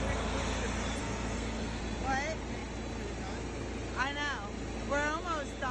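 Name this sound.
lawn mower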